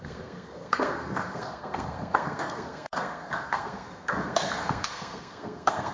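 Table tennis ball clicking sharply off paddles and table in a fast rally, about two hits a second, starting about half a second in.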